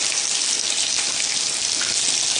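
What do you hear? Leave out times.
Pork belly, kimchi and mushrooms sizzling steadily on an electric grill pan, with occasional short clicks and taps from eating.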